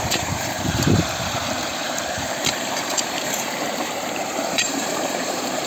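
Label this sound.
water gush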